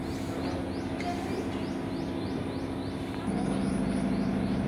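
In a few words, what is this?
hum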